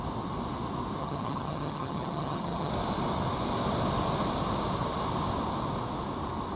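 Steady rushing outdoor background noise that swells a little around the middle.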